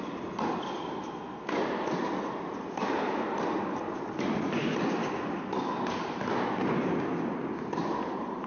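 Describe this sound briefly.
Tennis ball hit back and forth in a rally.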